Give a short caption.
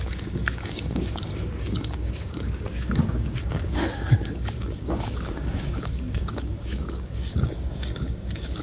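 A husky-type dog licking ice cream out of a hand-held paper tub: faint, irregular wet licks and small clicks of tongue against the cup, kept up steadily.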